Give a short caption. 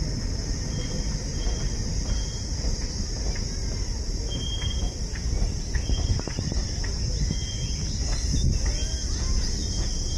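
Steady high-pitched drone of insects with short, repeated high chirps, over a low rumble that fits the passenger train rolling past.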